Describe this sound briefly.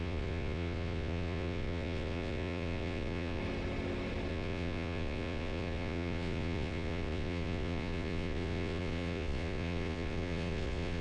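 Can-Am Maverick X3 side-by-side running at low speed.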